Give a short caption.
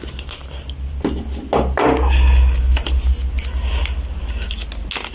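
A small clear plastic bag crinkling and rustling as it is handled and opened, with scattered small clicks and a few louder crackles.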